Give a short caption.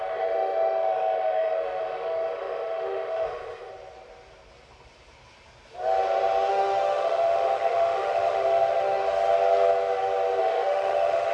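The chime steam whistle of 1920 ALCO 4-6-2 steam locomotive No. 148 blowing the grade-crossing signal, long, long, short, long, a chord of several tones.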